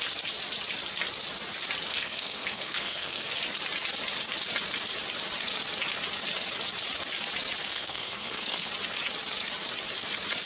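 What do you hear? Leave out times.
Steady rain: an even high hiss with a fine, dense patter of drops.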